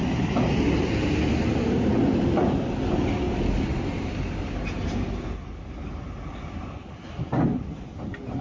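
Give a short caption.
Heavy vehicles, a coach and a container truck, driving off a ferry across the steel loading ramp close by: loud diesel engine and tyre rumble with rattling of the steel deck plates.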